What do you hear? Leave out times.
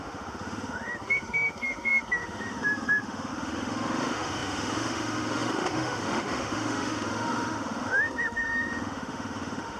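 Dual-sport motorcycle engine running as the bike is ridden slowly along a muddy trail, its revs rising and falling. Repeated short high-pitched chirps come in several bursts over the engine.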